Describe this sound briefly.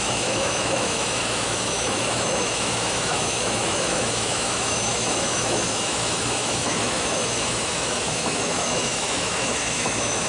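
Sakurai SC 102 DX screen printing press running: a loud, steady mechanical whir with a low hum underneath and a high whine that wavers slowly.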